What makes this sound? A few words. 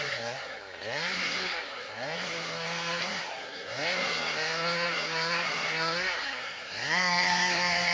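chainsaw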